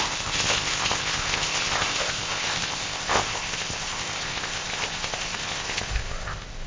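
Steady soft hiss of outdoor background noise with a few faint taps; the highest part of the hiss fades near the end.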